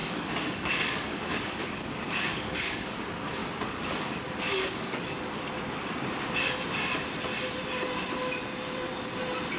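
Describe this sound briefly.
Freight cars of a long mixed freight train rolling past on a curve: a steady rumble of steel wheels on rail with clicks from the rail joints.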